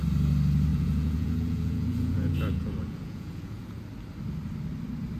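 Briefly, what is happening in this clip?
Heavy diesel truck engines running at low speed as tractor-trailers work slowly round a tight bend.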